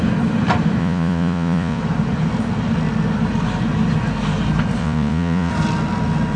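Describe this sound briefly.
JCB 3DX backhoe loader's diesel engine running steadily under load as the backhoe arm digs, with a few short sharp knocks from the digging gear.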